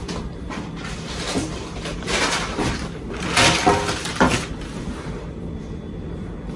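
Handling a metal baking tray while laying a strip of puff pastry on it: soft rustling, then a sharp knock of the tray about three and a half seconds in and a lighter one a second later.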